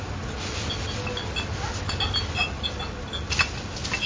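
Low steady rumble of a car engine idling, under scattered short high chirps of night insects, with one click near the end.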